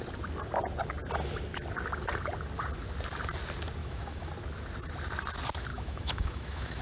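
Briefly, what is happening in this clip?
Hands working in wet mud and shallow muddy water: scattered squelches, small splashes and sharp little knocks over a steady low rumble.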